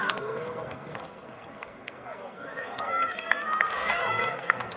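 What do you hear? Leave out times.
Referee's whistle.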